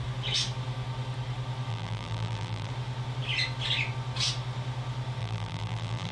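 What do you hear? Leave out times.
Short, high bird chirps and squawks in scattered clusters, some sharp and clicking, over a steady low hum.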